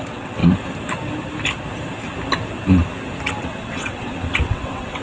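Scattered light clicks and a few soft knocks as a black plastic sushi tray is handled and tilted.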